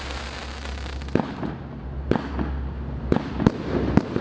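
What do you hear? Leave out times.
A 180-shot fireworks cake (FUROR FC180MK-1, 20, 25 and 30 mm tubes) firing in rapid succession, a fast string of launch bangs and bursts.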